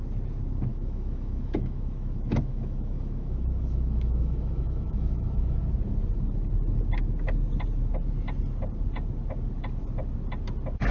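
Car engine running low in the cabin as the car idles and then creeps forward, with a turn indicator ticking evenly about three times a second from around seven seconds in. Right at the end the sound cuts abruptly to loud wind rush.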